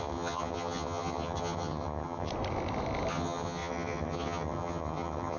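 Dog eating porridge from a plastic tray: faint chewing with a few small clicks.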